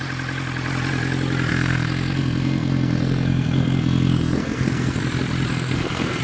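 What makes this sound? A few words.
motorcycle engine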